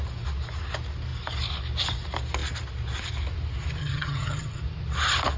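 Paper picture-book pages being handled and turned: soft rustles and small scrapes, with a louder swish of the page turning about five seconds in, over a steady low hum.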